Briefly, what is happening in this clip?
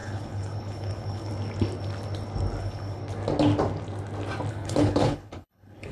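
A metal spatula stirring and scraping rice flour into simmering tomato water in a metal pan, with wet slopping sounds.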